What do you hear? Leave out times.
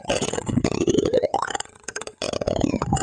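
White plastic spoons scraped and rubbed against the plastic dome of a star projector, making a rasping, grating scrape.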